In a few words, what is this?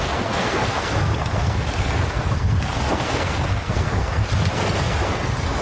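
lake waves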